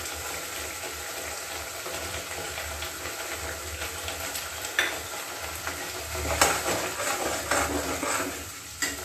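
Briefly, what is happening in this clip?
Tomato-onion paste frying in oil in a steel kadai, a steady sizzle.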